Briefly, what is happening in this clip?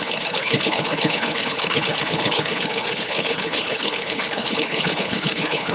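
Sewing machine running at a steady speed, its needle stitching down a pleated fabric strip in a rapid, even run of stitches.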